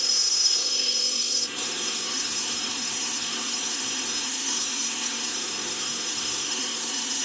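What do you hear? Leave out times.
CNC router running, its router spindle giving a steady high whine over a lower motor hum.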